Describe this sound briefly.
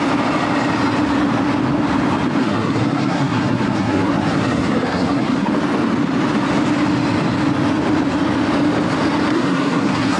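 Intermodal freight train's trailer and double-stack container cars rolling past at track side, a steady, loud noise of steel wheels on rail that does not let up.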